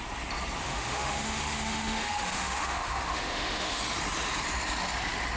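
Road traffic: a car drives past through the junction, its engine and tyre noise swelling and fading, over a steady low rumble of street traffic.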